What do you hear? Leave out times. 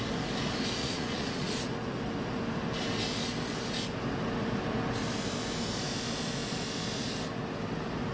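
Abrasive grinding wheel running with a steady hum while a stainless steel scissor blade is pressed against it, a loud rasping grind that comes and goes as the blade is worked on and off the wheel.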